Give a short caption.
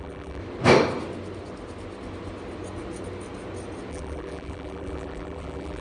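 A thin metal file rasping in quick short strokes on the inside of the metal hoop of a Japanese chisel handle, to fit the hoop to the handle.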